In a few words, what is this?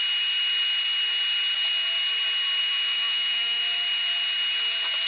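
TIG welder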